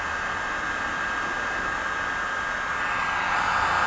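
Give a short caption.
Hand-held hot-air dryer running steadily, blowing on freshly applied print colour to dry it on the leather.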